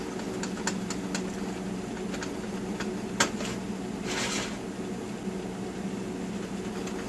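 Table knife cutting through a pie in a foil pie tin: a few soft clicks, one sharper tap about three seconds in, and a short scrape a second later, over a steady low hum.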